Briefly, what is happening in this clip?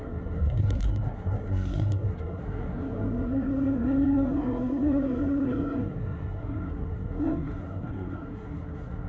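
Porsche 911 GT3 RS flat-six engine heard from inside the cabin on track, pulling hard with its pitch rising through the revs, dropping abruptly on upshifts, and a few short throttle blips.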